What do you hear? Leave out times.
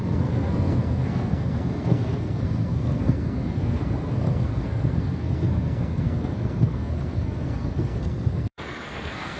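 Heavy rain and floodwater with a deep rumble on the microphone, in three separate recordings.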